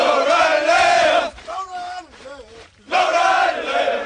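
A group of Marine recruits shouting together in unison, twice in long drawn-out calls, with a single voice calling out between the two shouts.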